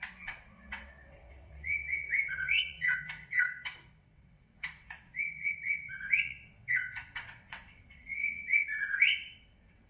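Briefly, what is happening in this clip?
White-rumped shama (murai batu) singing.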